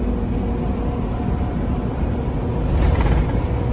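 Semi-truck's diesel engine and road noise heard inside the cab, a steady low drone while the truck climbs a long mountain grade. A brief hiss comes about three seconds in.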